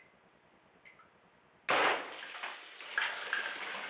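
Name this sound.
air rifle shot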